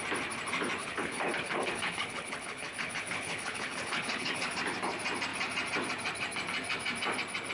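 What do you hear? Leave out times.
Homemade scroll saw with a wooden upper arm running, its blade stroking rapidly up and down as it cuts a curve in a wooden board, a steady fast chatter.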